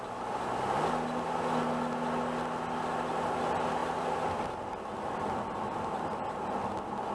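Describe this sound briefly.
Steady road and engine noise inside a moving car's cabin on an asphalt highway.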